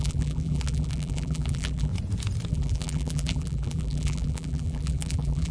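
Fireplace fire crackling: frequent sharp, irregular pops and snaps over a steady low rumble.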